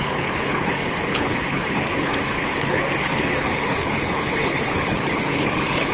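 Steady, even background noise with a few faint clicks.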